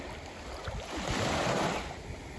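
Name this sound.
ocean waves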